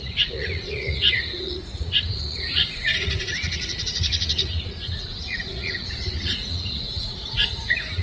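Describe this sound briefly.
Wild birds chirping in woodland: many short, sharp high calls over a steady high-pitched hum.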